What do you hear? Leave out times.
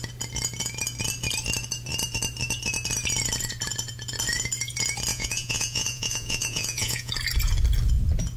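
Fingers tapping and clinking on a glass bottle holding liquid, with a thin ringing tone that wavers in pitch.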